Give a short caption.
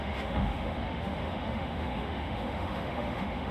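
Steady low hum of a stopped patrol car idling, heard from inside its cabin.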